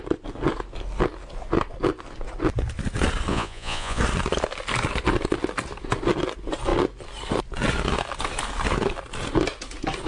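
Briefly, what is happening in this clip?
Ice being bitten and chewed close to the microphone: a dense, continuous run of loud crunches and crackles.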